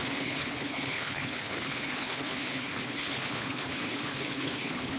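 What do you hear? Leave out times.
A swarm of wild honey bees buzzing around their exposed comb: a continuous low hum.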